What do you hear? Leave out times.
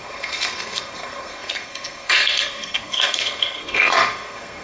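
Sharp metallic clicks and taps from handling and fitting accessories on a compound bow's riser.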